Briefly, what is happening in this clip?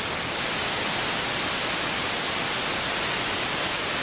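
Steady, loud hiss of an unsquelched AM airband receiver on an empty channel between air traffic control transmissions.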